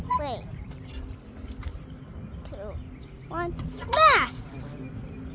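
A child's short, high-pitched vocal exclamations, three of them, falling in pitch, the loudest a little past the middle, over a steady low background rumble.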